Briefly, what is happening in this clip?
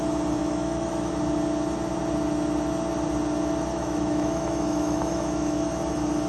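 1390 laser machine running: a steady mechanical hum with a slight wavering and no breaks.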